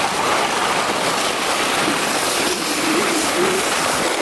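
Steady rushing noise of wind buffeting a camcorder microphone, with a faint wavering voice in the middle.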